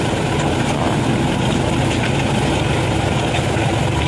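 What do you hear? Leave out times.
Diesel truck engine running with a steady low rumble as the loaded truck crawls forward through slippery mud.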